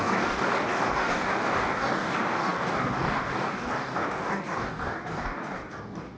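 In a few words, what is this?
applause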